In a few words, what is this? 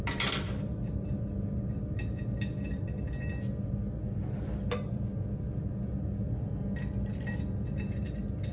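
metal tools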